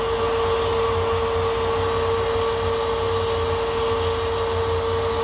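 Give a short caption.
Laser cutter running while it engraves a wooden sheet: a steady machine drone with a constant mid-pitched whine and a low hum underneath.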